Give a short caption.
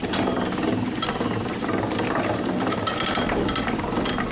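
A machine running with a fast, even mechanical clatter.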